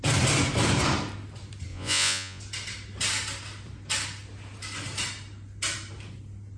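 A metal spoon scraping against a ceramic plate as it cuts into a soft chocolate lava cake: a loud pair of scrapes just after the start, then about five shorter ones roughly a second apart. A faint steady low hum runs underneath.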